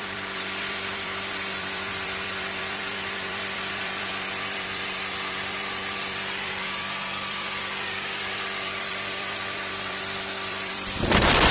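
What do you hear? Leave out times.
A steady machine hum with several even low tones.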